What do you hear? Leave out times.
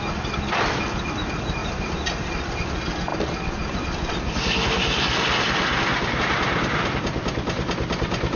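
Circular sawmill belt-driven by a steam traction engine, running, over the engine's steady rhythmic exhaust beat.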